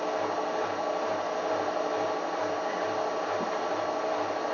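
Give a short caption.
Bosch front-loading washing machine running a rinse cycle: a steady motor hum over a faint, evenly repeating low throb.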